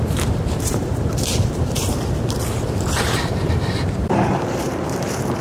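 Footsteps through grass and dry fallen leaves: a series of short, soft crunches roughly half a second apart over a steady low outdoor rumble, which drops away near the end.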